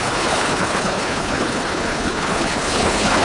Av. Alacant, Cullera, Valencia, España - Anochecer en la Playa de Cullera
Anochecer en la playa de Cullera. Dando un paseito y nos paramos para grabar un ratito al lado de la orilla mientras el sol se ponía a nuestras espaldas.
Disfrutando cerca del sonido de mi mar :)